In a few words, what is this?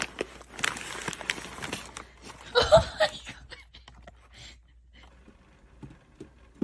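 paper bag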